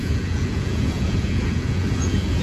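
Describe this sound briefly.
A train of empty rotary-end hopper cars rolling past close by: a steady rumble of wheels on rail, with rapid clicking as the wheels cross rail joints.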